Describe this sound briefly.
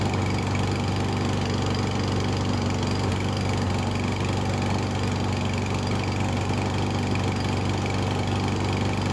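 Husqvarna lawn mower's small single-cylinder OHV engine running steadily while it warms up, its slow-acting auto choke not yet fully open.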